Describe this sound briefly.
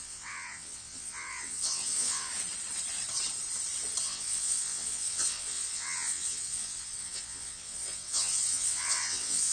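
Flat beans and potatoes stir-frying in a metal karahi: a steady sizzle, with the spatula scraping and knocking against the pan several times.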